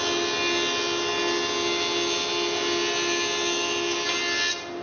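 Thickness planer running as a small strip of timber is planed down for a snug fit: a steady motor whine with hiss. The high hiss drops away suddenly near the end, leaving a lower steady hum.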